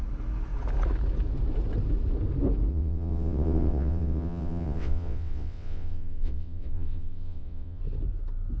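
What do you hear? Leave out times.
A 4x4's engine rumbling inside the cab as it drives through an iced-over, waterlogged trail, breaking the ice. Scattered knocks and splashes of ice and muddy water hit the body.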